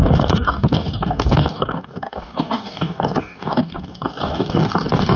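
Mountain bike rattling and knocking as it rolls over a bumpy dirt trail, with a loud knock about one and a half seconds in.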